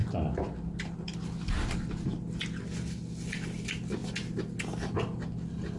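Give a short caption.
Someone eating a meal: irregular short clicks and taps of cutlery against dishes, mixed with chewing.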